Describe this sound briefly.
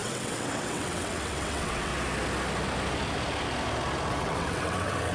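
Passing road traffic: large tour coaches and motorcycles driving by, with steady engine and tyre noise.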